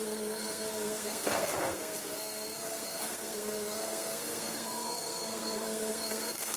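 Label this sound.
vacuum cleaner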